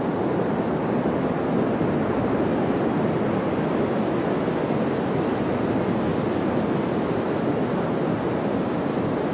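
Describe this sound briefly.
Sea surf breaking on a sandy beach: a steady, even wash of waves.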